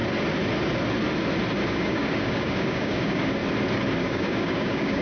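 Steady wind rush and rumble in the open cockpit of a hand-built 6-litre V12 lakester moving at speed, with the engine's note low and faint under the noise.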